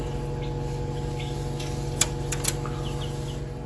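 Steady electric hum of a small egg-incubator fan, with a few sharp clicks a little past halfway.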